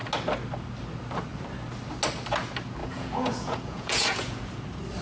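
Screwdriver working the top screws of a Xerox C60 copier's toner-bay frame as they are loosened: a few sharp metallic clicks and a brief louder scrape about three and a half seconds in, over a faint steady hum.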